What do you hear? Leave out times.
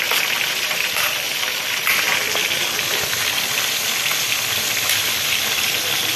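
Breaded chicken deep-frying in hot oil.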